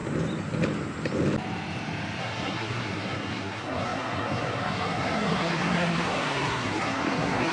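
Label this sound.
car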